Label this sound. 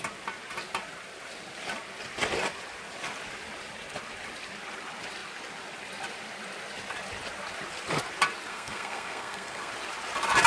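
footsteps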